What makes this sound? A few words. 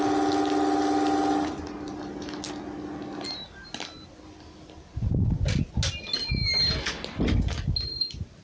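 hum, plastic bag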